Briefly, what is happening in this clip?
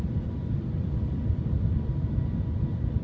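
Steady cabin noise inside the Shanghai Transrapid maglev train travelling at speed: a deep, even rush and rumble with a faint steady whine over it.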